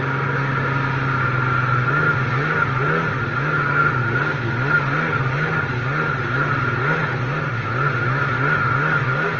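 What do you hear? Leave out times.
1998 Kawasaki SXi Pro stand-up jet ski's two-stroke engine running under way, with water rushing past the hull.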